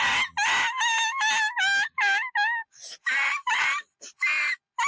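A boy's voice imitating a dog yelping after being struck: a rapid string of short, high-pitched yelps, about three a second, some dropping in pitch at the end.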